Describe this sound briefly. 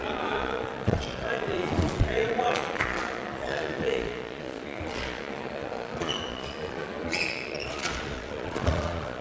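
Indistinct voices echoing in a large sports hall, with scattered sharp knocks and thuds from badminton play on a neighbouring court.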